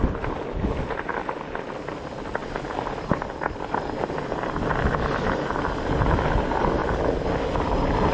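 Studded 27.5 x 4.5 Gnarwahl fat-bike tyres crunching and crackling over ice and snow on a climb, the studs biting into the ice. It gets louder about halfway through.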